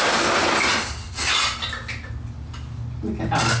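Dishes and cutlery clattering in a kitchen, loudest over the first second with another short clatter about one and a half seconds in. A low steady hum comes in near the end.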